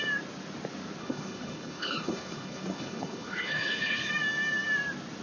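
A dog whining faintly: a high whine trailing off just after the start, a short one about two seconds in, and a longer one lasting about a second and a half near the end.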